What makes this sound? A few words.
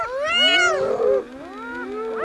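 hyena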